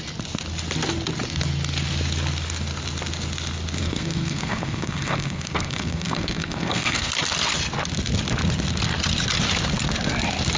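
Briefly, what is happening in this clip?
Dry grass and small twigs crackling and snapping as a campfire catches, with rustling as hands feed in more tinder.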